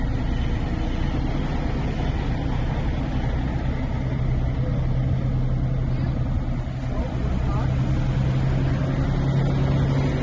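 Semi-truck engine and cab noise heard from inside the cab, a steady low rumble as the truck rolls along. A steady low hum comes up about halfway through and holds.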